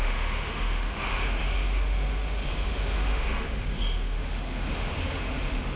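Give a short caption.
Car driving slowly on town streets, heard from inside the cabin.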